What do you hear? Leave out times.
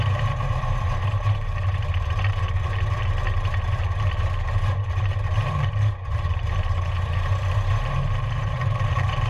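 Camaro's engine running at low revs, heard from inside the cabin as the car rolls slowly.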